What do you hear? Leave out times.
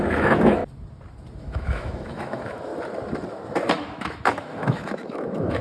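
Skateboard wheels rolling on concrete, with several sharp clacks of the board striking the ground.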